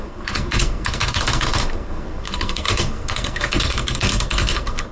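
Typing on a computer keyboard: quick, irregular runs of key clicks with short pauses between them.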